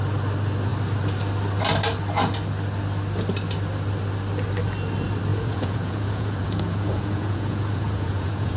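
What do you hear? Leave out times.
Steady low electrical hum, with small clicks and taps of metal tools on the work.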